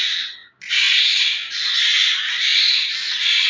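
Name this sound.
koel chick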